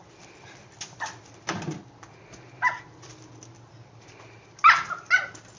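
A schnoodle, a small dog, barking in several short barks, with the two loudest coming in quick succession about four and a half seconds in.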